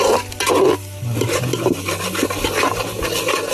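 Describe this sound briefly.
A spatula stirring and scraping thick chicken curry masala around a metal pot in irregular strokes, the masala sizzling as it fries.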